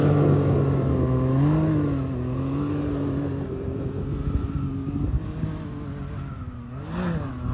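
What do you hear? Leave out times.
Can-Am Maverick side-by-side's engine revving hard while the machine spins and slides in snow, its pitch swinging up and down with the throttle.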